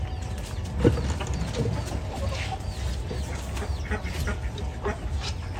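Chickens clucking softly, scattered short calls, with a single sharp knock about a second in.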